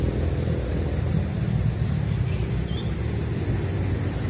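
Insects chirring steadily and high-pitched, over a low, steady rumbling noise.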